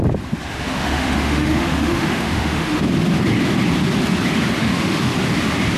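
Heavy rain falling in a thunderstorm, a steady hiss, with a brief loud burst at the very start and a low rumble underneath for the first couple of seconds.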